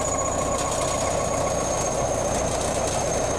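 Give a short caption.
Crawler bulldozer's diesel engine running steadily as it pushes a pile of earth.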